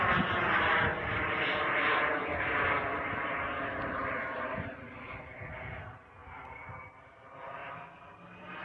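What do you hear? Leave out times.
Engine of a Harlock-RC Viper radio-controlled model jet flying overhead, its steady sound sweeping up and down in pitch as it passes.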